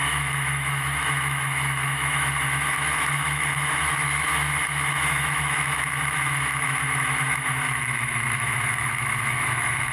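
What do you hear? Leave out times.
MikroKopter QuadroKopter XL quadcopter's four electric motors and propellers buzzing steadily in flight, picked up by the GoPro mounted on it. The pitch shifts slightly a few times as the motors speed up and slow down.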